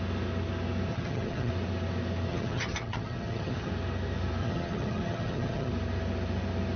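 A vehicle engine idling steadily with a low, even hum. A couple of sharp clicks come about two and a half seconds in.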